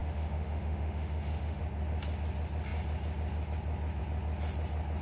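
Truck on the move: a steady low engine-and-road rumble, with a few brief light rattles.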